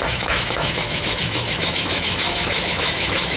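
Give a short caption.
Hand-pump milk frother being pumped.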